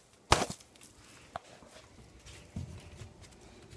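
Two short knocks about half a second apart, a faint click a little later, then quiet handling rustle from a phone being moved about.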